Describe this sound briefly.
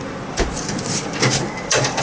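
A door's handle and latch clicking as the door is opened, with scattered knocks and shuffling as someone comes into a small room.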